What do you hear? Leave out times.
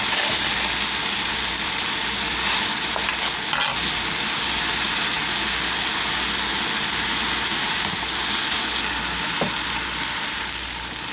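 Diced bacon and mushrooms sizzling in a nonstick frying pan, with occasional clicks of a utensil against the pan.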